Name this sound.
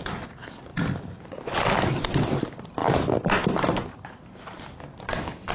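shrink wrap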